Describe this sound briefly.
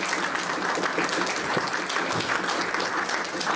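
Audience applauding.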